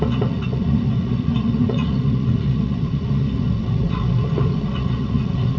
Dual contact microphone recording of a electricity pole. Wind and clanging of electrical wires can be heard resonating through the pole.